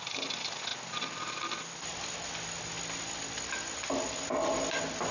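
Light metallic clinks and rattles of a wire condenser fan grille and fan motor being handled while the last motor mounting fastener is put in by hand. A few louder knocks come about three and a half to four and a half seconds in, and a sharp click near the end.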